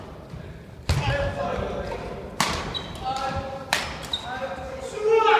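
Badminton racket striking a shuttlecock, three sharp hits about a second and a half apart, each ringing out in a large hall.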